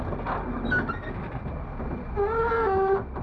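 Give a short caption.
Komatsu PC300 hydraulic excavator's diesel engine running with a steady low rumble as the machine slews its upper structure round.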